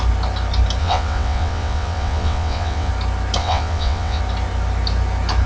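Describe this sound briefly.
Computer keyboard keystrokes, faint and irregularly spaced, as a sentence is typed slowly, over a low steady hum.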